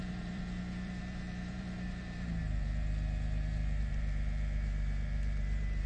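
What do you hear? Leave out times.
Mercedes-Benz W140 S320's 3.2-litre straight-six idling steadily at its tailpipe soon after a cold start in freezing weather.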